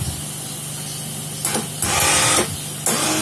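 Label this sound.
soap dispenser motor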